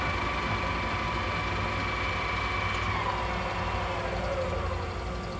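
Metal lathe spinning a shaft in its chuck with a steady whine, then slowing down about two and a half seconds in: the whine falls in pitch as the spindle coasts toward a stop, over a steady low hum.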